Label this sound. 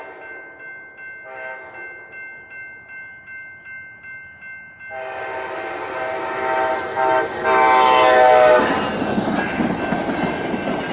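passenger train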